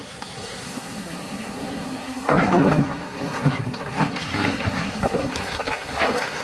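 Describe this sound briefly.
Cat 312E L tracked excavator's diesel engine and hydraulics running steadily while its steel bucket scrapes into a pile of old bricks, with repeated clatters of bricks knocking and tumbling against the bucket.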